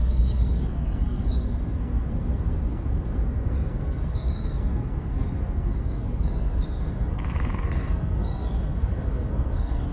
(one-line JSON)
{"title": "Braník woodland, a stormy night, rain and wind, Nad Údolím, Praha, Czechia - Dawn birds, woodpeckers and a heavy train", "date": "2022-04-08 06:31:00", "description": "Recorded from the stream. A tram moans in the valley below. Wind gust rustle the dry leaves and traffic noise grows. A longer close train rumbles and rattles past. It’s bass frequencies are quite heavy. Robins and great tits continue to sing and woodpeckers (probably great spotted woodpeckers) have started drumming on two different trees – higher and lower pitched. At dawn most birds sing but there is an order to when each species starts. Woodpeckers seem to be later than others.\nListening over time this woodland has a reasonable diversity of birds. But the constant traffic creates a sonic fog that makes them difficult to hear. I wonder if this effects how they hear each other.", "latitude": "50.03", "longitude": "14.41", "altitude": "212", "timezone": "Europe/Prague"}